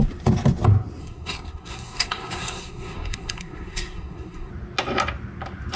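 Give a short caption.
Irregular clicks and knocks of a hand ratchet and socket on an extension working the fasteners of a car's underbody cover.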